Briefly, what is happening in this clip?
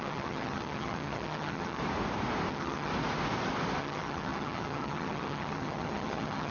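Steady rush of water and wind as a coastal ship's bow cuts through calm sea, the bow wave spraying along the hull.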